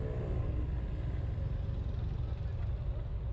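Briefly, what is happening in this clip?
Riding a motorcycle in traffic: steady engine and road noise with heavy wind buffeting on the microphone.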